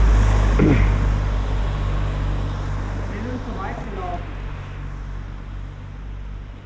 Berlin: Vermessungspunkt Friedelstraße / Maybachufer - Klangvermessung Kreuzkölln ::: 11.05.2013 ::: 02:57
11 May 2013, 02:57